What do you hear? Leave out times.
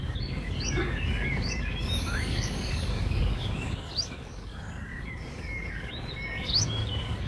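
Several small songbirds chirping and twittering, with a few louder sharp chirps standing out, over a steady low background rumble.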